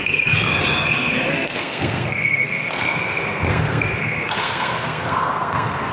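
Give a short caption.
Badminton rallies in a large hall: repeated sharp cracks of rackets hitting the shuttlecock, with short high squeaks of shoes on the wooden court.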